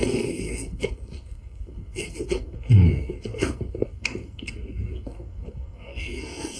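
Close-up eating sounds of a man chewing stewed goat meat and potato: wet chewing with scattered mouth clicks and smacks. Two longer hissing stretches come near the start and near the end, and a brief low sound that falls in pitch, the loudest moment, comes about halfway through.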